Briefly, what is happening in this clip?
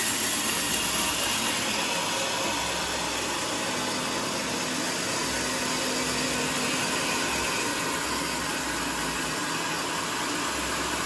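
A sawmill's large band saw running steadily.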